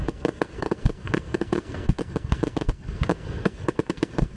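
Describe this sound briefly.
Fireworks exploding in a dense, continuous barrage of loud bangs, one on top of another with no pause.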